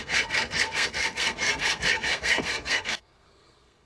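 Hacksaw cutting through the steel barrels of a double-barrelled 12-gauge shotgun held in a miter box, in quick, even strokes at about five a second. The sawing stops abruptly about three seconds in.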